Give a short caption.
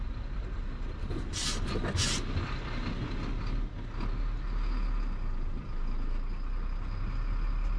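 Chenglong heavy truck's diesel engine running under way, heard from inside the cab.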